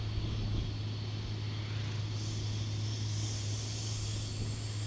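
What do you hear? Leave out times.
Diesel engine of a Hino truck working hard up a grade, a steady low drone under road noise.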